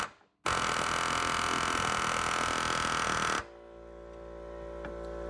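Pneumatic air hammer running flat out against a seized 1959 VW door hinge pin, driving it up out of the hinge. The hammering breaks off for a moment just under half a second in, resumes, and stops abruptly about three and a half seconds in, leaving a fainter steady hum.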